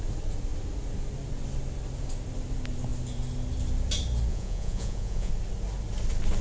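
Double-decker bus driving along, heard from inside on the upper deck: a steady low rumble of engine and road noise. A few short clicks and rattles sound around the middle.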